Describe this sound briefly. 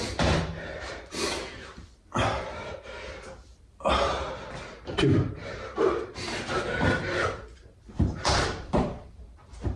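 Hands and feet landing on a tiled floor during repeated burpees.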